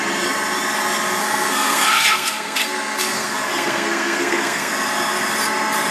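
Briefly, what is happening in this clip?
CNC metal spinning lathe forming a spinning sheet-metal disc over a mandrel: the forming roller rubs and scrapes on the metal with a steady ringing squeal.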